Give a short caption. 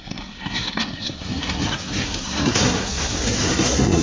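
Torrential rain with wind buffeting the microphone, a dense rushing roar with a low rumble.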